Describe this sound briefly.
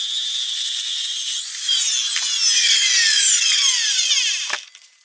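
Handheld electric circular saw ripping lengthwise through a wooden board, the motor's whine wavering under load.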